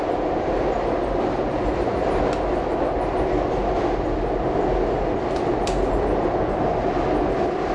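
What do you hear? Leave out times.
Steady running noise heard inside a SEPTA Market-Frankford Line train car in motion: the rumble of wheels on rails.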